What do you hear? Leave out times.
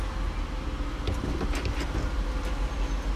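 A vehicle's engine idling, a steady low rumble heard from inside the cabin.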